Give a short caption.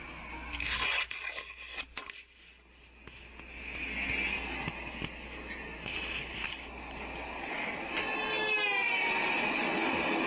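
Street traffic noise, with cars going past.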